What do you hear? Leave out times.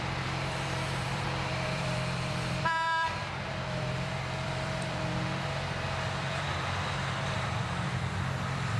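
Cat 6020B hydraulic mining shovel and Cat 777 haul truck running steadily under load: diesel engine drone with a wavering hydraulic whine as the shovel dumps and swings.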